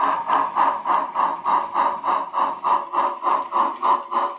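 Steam exhaust chuffs from a WOWSound sound decoder in a model Challenger steam locomotive, played through a high-bass speaker: an even, quick beat of about four chuffs a second as the locomotive runs.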